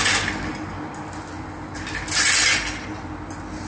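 A bundle of wire clothes hangers clinking and rattling together as they are handled, with a louder jangle about halfway through.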